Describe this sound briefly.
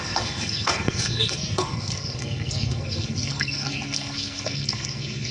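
Tiny raw shrimp being tipped into an aluminium basin of water, with splashing and several sharp knocks against the metal bowl.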